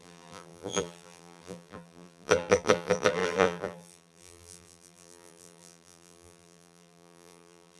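Metal clinks and clatter as a wood lathe's tailstock is handled on its bed: a single ringing clink about half a second in, then a rapid run of knocks and rattles lasting about a second and a half, followed by faint handling noise.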